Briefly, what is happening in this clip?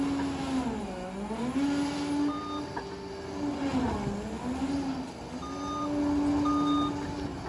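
Liebherr 746 crawler dozer working: a loud, steady machine whine that sags in pitch and climbs back again several times, with a reversing alarm beeping in short groups of one to three beeps at several points.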